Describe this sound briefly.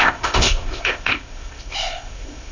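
Sewing-machine accessories being moved and set down on a wooden table: scattered clicks, knocks and rustles.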